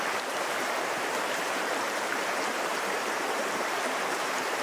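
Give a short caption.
Shallow forest stream flowing over stones and riffles: a steady, even rush of water.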